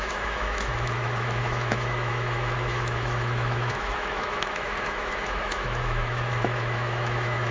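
Egg sizzling softly in a square nonstick rolled-omelette pan on an induction hob, with a low hum from the hob that cuts in and out every few seconds as it cycles its power. A few faint clicks come as cheese slices are laid in the pan.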